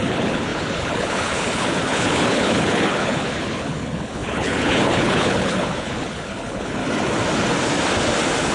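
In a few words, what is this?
surf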